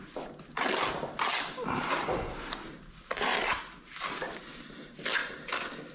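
Steel trowel scraping and scooping mortar on a mortar board, about five short, gritty scrapes a second or two apart.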